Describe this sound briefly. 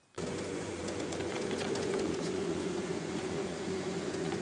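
A few faint clicks.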